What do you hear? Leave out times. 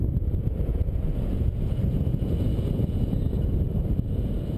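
Airflow buffeting the camera's microphone in paraglider flight: steady, loud wind noise, heaviest in the low end.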